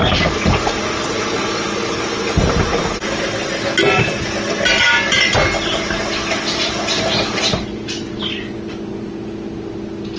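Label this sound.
pot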